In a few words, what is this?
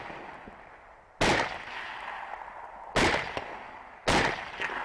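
rifle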